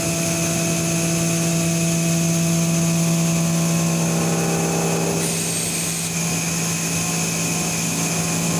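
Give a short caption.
Milling machine running through a trial cut at a quarter of full speed.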